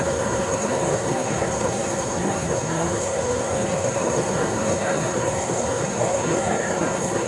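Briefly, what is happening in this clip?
Large log band saw running steadily.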